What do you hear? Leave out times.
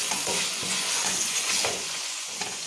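Mutton liver and chopped tomatoes sizzling in oil in a pan while a spatula stirs them, with irregular light scrapes of the spatula against the pan.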